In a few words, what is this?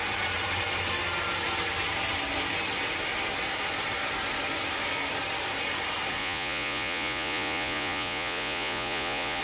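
band saw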